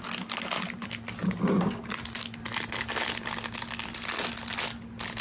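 Plastic blind-bag wrapper crinkling as hands handle and tear it open, a dense run of small crackles.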